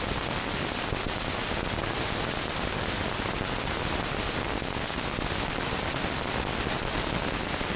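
Steady hiss with scattered clicks and pops, the two loudest a little over half a second in: the surface noise of a blank film soundtrack.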